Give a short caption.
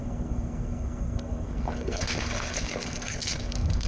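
Water splashing as a hooked fish thrashes at the surface beside a kayak and is scooped with a landing net.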